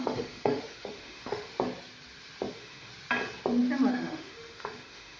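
Chopped onion sizzling as it fries in oil in an aluminium pan, while a flat spatula stirs it and scrapes across the pan bottom in quick, irregular strokes, with busier stirring near the start and again about three seconds in. The onion is being sautéed until soft.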